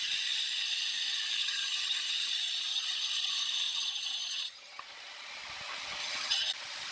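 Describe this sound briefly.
Electric angle grinder with a cutting disc sawing through a natural stone tile: a loud, high-pitched grinding whine.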